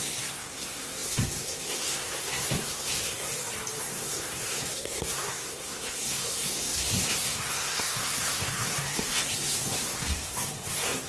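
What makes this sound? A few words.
shower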